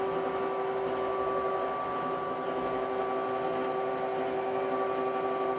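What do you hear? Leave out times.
Milling machine running at about 660 RPM with a small shop-made fly cutter taking a light, hand-fed facing cut about ten thousandths deep across a steel part: a steady machine hum with several steady tones.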